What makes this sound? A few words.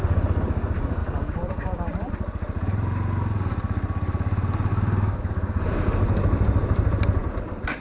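motorcycle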